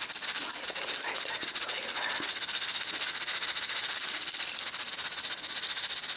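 Crispy chili chips poured from a wooden bowl onto a salad: a dense, steady patter of many small crisp ticks that stops near the end.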